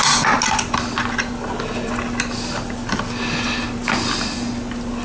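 Light metal clicks and taps of fingers handling a small cable plug and pliers on a tabletop, bunched in the first second, then quieter fiddling over a faint steady hum.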